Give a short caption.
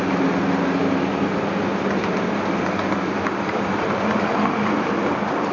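An O scale model train running along its track: a steady whirring electric motor and rolling wheels, with an even hum that holds throughout.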